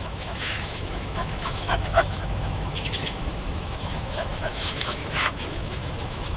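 A dog panting faintly, a few short breathy rushes at uneven intervals.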